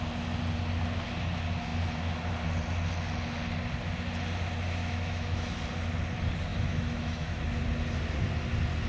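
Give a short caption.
Farm machinery engine running steadily at constant speed: the tractor and tomato harvester at work. It is a continuous low hum with a mechanical rush over it.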